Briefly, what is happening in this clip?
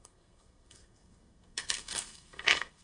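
A deck of reading cards being shuffled by hand.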